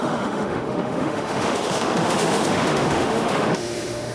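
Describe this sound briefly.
A moving train heard from its open doorway.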